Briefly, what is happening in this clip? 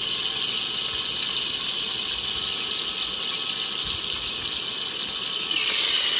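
Tuna steaks frying in oil in a covered pan, a steady sizzle.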